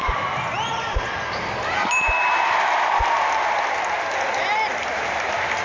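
Basketball dribbled on a hardwood court: four low bounces about a second apart, with sneakers squeaking and the chatter of a packed gymnasium crowd, which swells about two seconds in.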